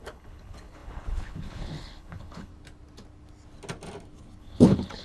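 The metal back panel of a bench test instrument being handled and shifted on its backplane connectors: scattered light clicks and scrapes, then one loud knock about five seconds in.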